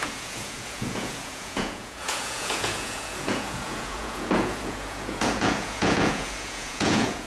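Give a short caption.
Loud, heavy breathing from the man being massaged.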